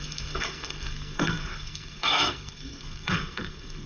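Metal spoon scraping and tapping through fried eggs on a plate: several short scrapes about a second apart, the longest about two seconds in.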